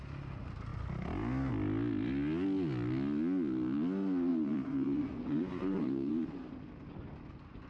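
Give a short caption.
Motocross dirt bike engine heard from on board, revving up and down over and over as the throttle is opened and shut around the track.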